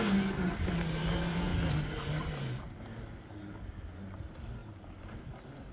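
Electric-converted quad ATV driving over gravel: its motor hums with a tone that slides lower, over rough tyre and ground noise. About three seconds in the sound drops suddenly to a quieter rumble as the quad pulls away.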